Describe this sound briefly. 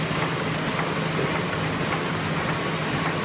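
PF-EMS express mail envelope making machine running in production, a steady mechanical din of its feed, folding and roller sections over a constant low hum.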